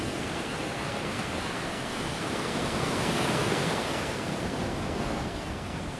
Wyspa Sobieszewska, Gdańsk, Poland - sea waves
Fale morskie, Sea waves
Warsztaty Ucho w Wodzie, Wyspa Skarbów Gak, Noc Muzeów 2015
16 May 2015, 22:00